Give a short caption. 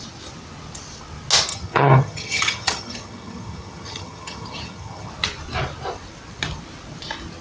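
Blue painter's masking tape being pulled off the roll in short rips and handled with a few sharp clicks.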